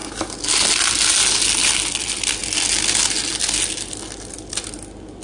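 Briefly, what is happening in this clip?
Thin plastic film over natto in a foam tray crinkling as it is peeled back. A couple of light ticks come first.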